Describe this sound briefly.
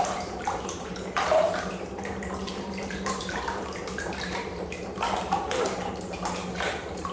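Water splashing and churning irregularly in a plastic tub, thrashed by a homemade neodymium-magnet piston engine driven by a copper coil, with a steady low hum underneath.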